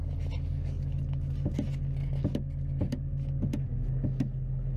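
A fishing boat's engine running steadily, with a series of sharp knocks and rattles as mesh fish traps are handled on deck.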